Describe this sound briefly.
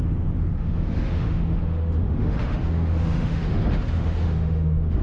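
Motorboat engine running steadily at speed, a constant low hum, with water rushing past the hull and wind on the microphone.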